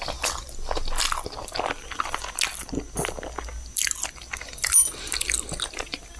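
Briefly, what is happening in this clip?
A person chewing soft khandvi, a rolled gram-flour snack, close to a lavalier microphone: irregular wet mouth clicks and smacks.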